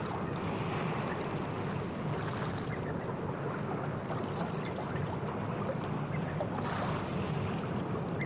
loading... - Small waves by the sea
Recorded using a SoundDevices Mixpre3 and a Sennheiser 8050 stereo set.
17 April 2019, ~20:00